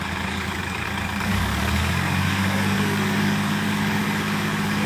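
A tractor's diesel engine running steadily, picking up speed and getting a little louder about two seconds in, as it works the hydraulics tipping the trailer to unload sand.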